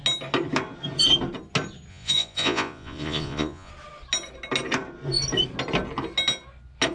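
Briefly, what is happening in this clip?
Spanners working the bolts on a tractor rotary tiller's hitch frame: irregular metallic clicking and clinking.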